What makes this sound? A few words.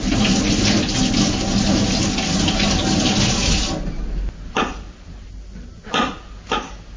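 water, dishes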